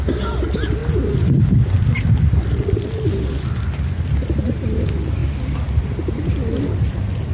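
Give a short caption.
Feral pigeons cooing repeatedly in low, wavering calls.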